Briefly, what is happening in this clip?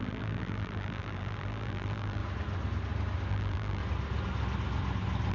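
1947 Tatra 87's rear-mounted air-cooled V8 running as the car drives along the road.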